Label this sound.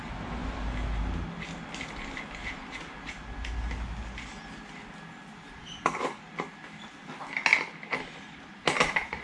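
hand tools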